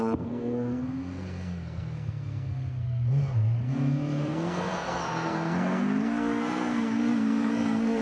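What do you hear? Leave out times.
Classic rally cars, among them Ford Escorts and a BMW E30, driven hard one after another. Their engines rev high, fall away on lifts and gear changes, and pull up again.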